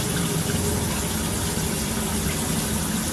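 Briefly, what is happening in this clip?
Kitchen tap running steadily into a pot at the sink while rice is rinsed in it by hand.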